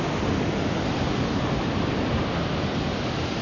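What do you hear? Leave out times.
Gollinger Wasserfall rushing: water pouring from a rock cave and splashing down over boulders into a pool, a steady even rush.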